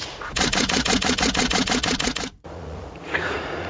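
SLR camera shutter firing in a rapid continuous burst, about ten frames a second for nearly two seconds, then cutting off abruptly.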